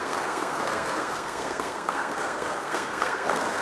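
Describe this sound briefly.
Audience applauding steadily, many hands clapping in an even, dense patter.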